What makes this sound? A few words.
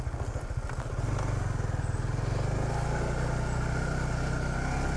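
motorcycle engine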